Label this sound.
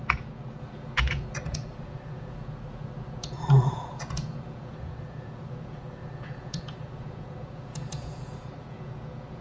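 computer keyboard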